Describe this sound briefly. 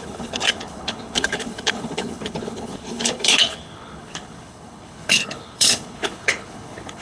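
Wheel nuts on a steel car wheel being undone and taken off with a socket wrench: scattered sharp metallic clicks and clanks of the socket on the nuts and of the nuts coming off the studs.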